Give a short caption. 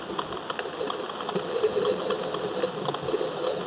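Underwater ambience picked up by a submerged camera: many scattered sharp clicks and crackles over a steady low hum.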